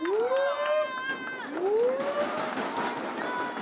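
A small crowd of spectators cheering and clapping, with voices calling out over it and two long rising shouts, the first about a quarter second in and the second about two seconds in.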